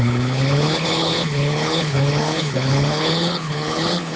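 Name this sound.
car engine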